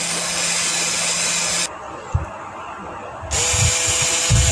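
Electric hand mixer running at medium speed, its beaters whipping chilled cream in a glass bowl: a steady motor whir. It drops away about two seconds in, then starts again with a higher hum, with a few low knocks near the end.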